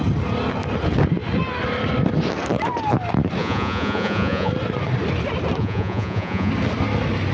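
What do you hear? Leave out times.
A small motorcycle engine, as on a Philippine tricycle, runs steadily with a low rumble. People talk over it, and there are a few knocks.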